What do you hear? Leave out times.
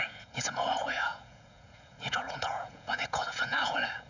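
A man whispering in Mandarin, in three short phrases with pauses between.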